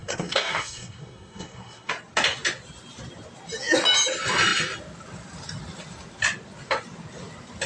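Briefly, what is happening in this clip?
Steel tyre levers clanking and scraping against a steel wheel rim as a tyre is pried off by hand: irregular metallic clinks and knocks, a few of them ringing clangs.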